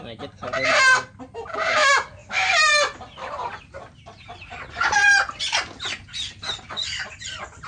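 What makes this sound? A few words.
chicken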